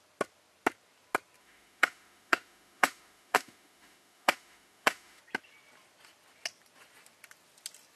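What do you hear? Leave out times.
Firewood being split into kindling.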